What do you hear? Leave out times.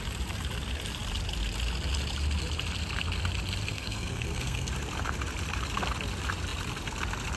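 Water trickling steadily into a garden pond, over a low rumble.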